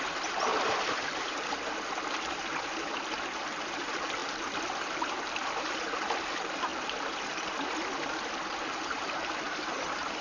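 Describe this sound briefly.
Shallow stream running and trickling over rocks.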